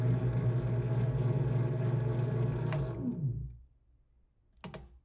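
Benchtop lathe running with a steady motor hum, then slowing with a falling pitch and stopping about three seconds in. A sharp click comes just before it winds down, and a single knock sounds near the end.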